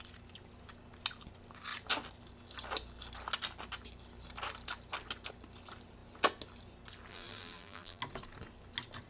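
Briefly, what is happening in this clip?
Close-miked chewing of a mouthful of instant noodles, with wet mouth clicks and smacks scattered irregularly throughout.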